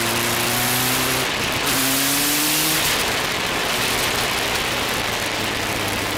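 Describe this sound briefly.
Motorcycle engine heard from on board the bike, repeatedly rising in pitch as it accelerates and dropping back at each gear change, under a steady rush of wind noise.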